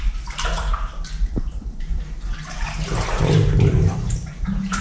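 Shallow standing water on a flooded bunker floor splashing and sloshing irregularly as someone wades through it.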